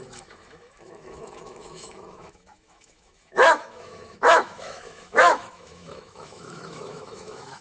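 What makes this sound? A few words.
dog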